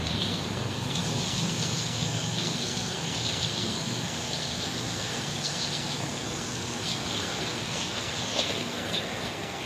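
Dusk outdoor ambience: insects and birds chirping over a steady hiss, with a faint low hum underneath.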